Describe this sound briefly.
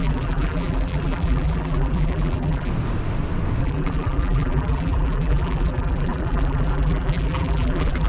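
Wind rumbling and buffeting on the microphone outdoors: a steady low rumble with a faint hiss over it.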